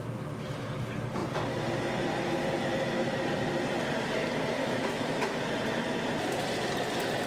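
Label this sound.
deep frying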